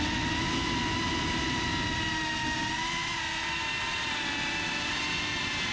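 FPV quadcopter's electric motors and propellers whining steadily, the pitch holding with slight wavers as the drone flies.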